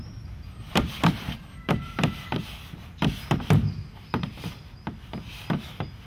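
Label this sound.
toy slide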